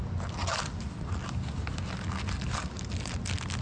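Clear plastic parts bag crinkling and crackling in gloved hands as it is handled, in scattered bursts that thicken near the end, over a steady low hum.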